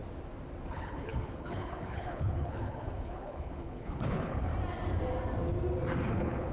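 A futsal ball struck once with a sharp thud about three and a half seconds in, ringing in a large gym hall, amid high-pitched shouting from girls and spectators.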